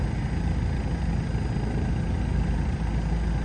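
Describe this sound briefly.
Steady, unchanging drone of an aircraft's engine and rushing air, with a few faint steady whining tones above it.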